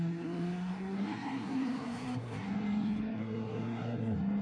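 Slalom race car's engine revving hard: the pitch climbs for about two seconds, drops sharply, holds steady, then falls again near the end.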